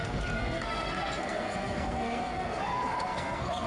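Live court sound of a basketball game: a ball bouncing on the floor, with voices and crowd noise in the background.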